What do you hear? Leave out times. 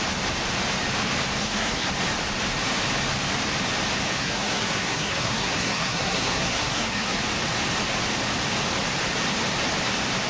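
Tammermatic T700 car wash drying blowers running: a steady, loud rush of air with a low hum underneath, at an even level throughout.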